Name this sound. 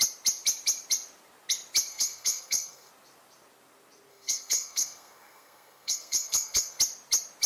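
blackbird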